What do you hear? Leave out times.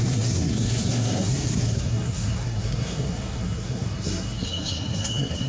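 Steady outdoor background noise with a low hum and indistinct voices.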